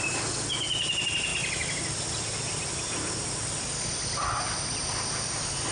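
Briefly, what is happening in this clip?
A steady high insect drone.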